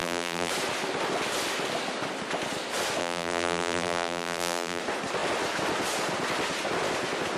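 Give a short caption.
Storm precipitation pounding a hard surface: a loud, dense, continuous rattle of countless small impacts.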